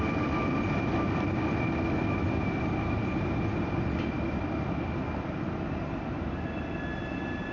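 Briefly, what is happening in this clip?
Fertagus 3500-series double-deck electric multiple unit pulling away and receding, wheels rumbling on the rails under a steady electric whine. The sound fades gradually as the train draws off.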